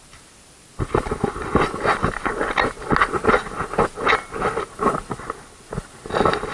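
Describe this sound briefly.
Footsteps crunching and scraping over a concrete floor strewn with plaster and brick debris, with gear rustling.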